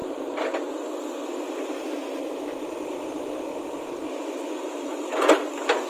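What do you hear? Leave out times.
JCB 3DX backhoe loader's diesel engine running steadily while the backhoe bucket digs into soil and stones, with a few sharp knocks.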